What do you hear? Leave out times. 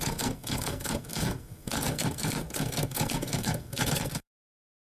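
Typewriter keys clacking in a fast, uneven run of keystrokes.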